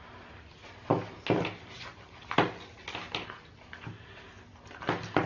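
A drawstring bag being pulled open and rummaged through by hand: rustling with several sharp crinkles and knocks as the items inside are handled, the loudest about one and two seconds in.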